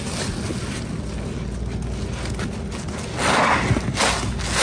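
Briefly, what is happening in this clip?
Sponge soaked in thick soapy pine paste squeezed over and over by rubber-gloved hands.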